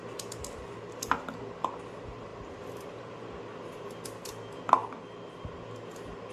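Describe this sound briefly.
Small knife clicking and scraping as spiny gourds are trimmed by hand, with a few sharp taps and cut pieces dropping into a bowl of water, over a steady background hum.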